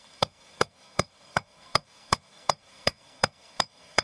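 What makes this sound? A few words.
hammer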